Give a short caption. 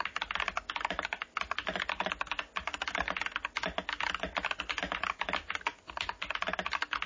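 Fast typing on a Tom680 mechanical keyboard with lubed Akko CS Lavender Purple tactile switches, PBT keycaps and a foam-filled case: a steady stream of keystrokes, broken by brief pauses.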